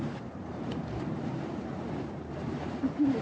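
Steady rushing whoosh of burning fire poi being swung on their chains, with a faint voice near the end.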